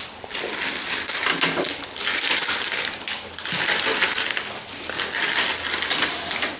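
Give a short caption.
Strawberries being mashed by hand inside a zip-top plastic bag: the plastic crinkles and crackles irregularly as the fingers knead and squeeze the fruit.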